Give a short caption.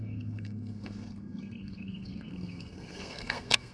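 Steady low hum of the kayak's electric trolling motor holding position, with a few sharp clicks and faint bird chirps.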